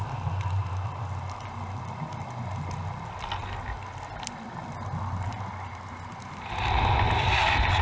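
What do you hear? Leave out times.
Muffled underwater noise picked up through a GoPro's waterproof housing.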